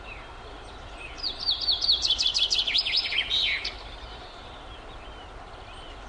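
A songbird singing a fast run of repeated high chirps, each sliding down in pitch, for about two and a half seconds, over a faint hiss.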